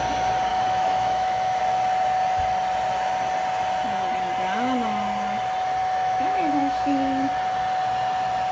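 Handheld hair dryer running steadily, a constant whine over a rush of blowing air.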